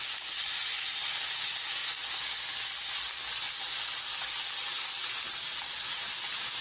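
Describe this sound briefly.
Chicken breast and cabbage sizzling steadily as they fry in a nonstick pan.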